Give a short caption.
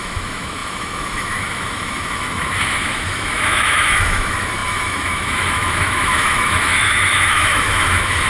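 Snowboard riding through deep powder snow: a steady hiss of the board over the snow, mixed with wind rushing over a helmet-mounted camera. It grows louder as the rider picks up speed, with a few brief surges.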